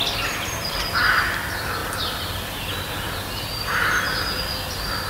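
A crow cawing twice, about half a second in and again about three and a half seconds in, with small birds chirping and one falling whistled call near the end, over a steady low background rumble.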